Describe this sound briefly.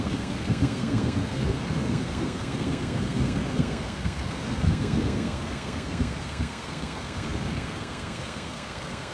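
Steady rain falling on grass and trees, an even hiss.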